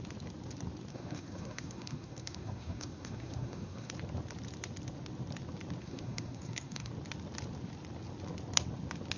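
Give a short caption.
Wood fire crackling: a steady low rush of burning logs with irregular sharp pops and snaps scattered throughout.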